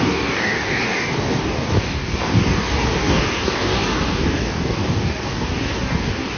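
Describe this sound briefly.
Small waves breaking and washing up a sandy shore, with wind buffeting the microphone and the voices of a crowded beach behind.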